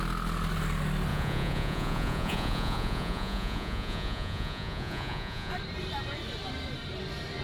Walking in the area of the temple, Taiwanese traditional opera, Traffic sound, sound of birds